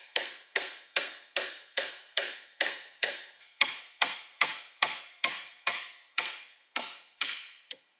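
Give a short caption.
Wood being chopped with a hand blade.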